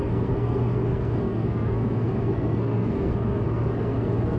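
Steady cabin noise of a car driving along a highway: road and engine drone with a constant low hum.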